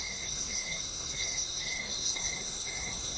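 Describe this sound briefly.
Night-time insect chorus: several steady, high-pitched cricket-like trills.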